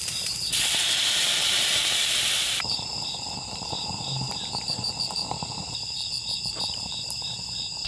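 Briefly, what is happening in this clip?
Food sizzling and frying in a tiny pan over a small open flame, in two long stretches. Between them, steady pulsing cricket chirps and softer bubbling come through.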